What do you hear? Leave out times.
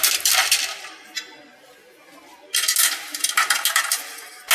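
A hand tool clicking rapidly against metal in several bursts with short pauses between, as the screws holding a scroll vacuum pump's cowling are driven in and tightened.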